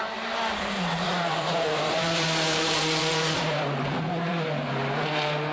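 Rally car engine running hard at high revs, its note holding steady and stepping down in pitch a few times.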